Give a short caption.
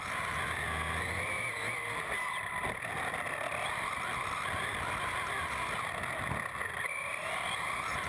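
On-board sound of an electric RC car at speed on asphalt: the brushless motor and drivetrain whine, rising and falling in pitch as the throttle is worked, over a steady rush of tyre noise.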